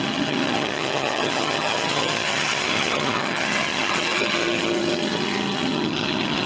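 Drag race cars launching and accelerating hard down the strip at full throttle. The engine pitch climbs, drops sharply at a gear shift about two and a half seconds in, climbs again, and shifts once more near the end before holding steady.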